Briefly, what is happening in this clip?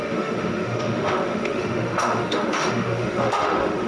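Steel wire-rope slings and their metal fittings being handled on a steel ship's deck, giving about five sharp metallic knocks spread out over a steady machinery hum.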